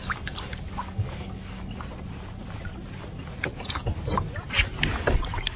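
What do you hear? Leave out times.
Small waves lapping against a fishing kayak's hull.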